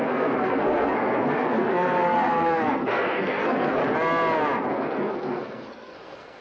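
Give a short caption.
Storm noise of rain and wind swelling to a steady rush.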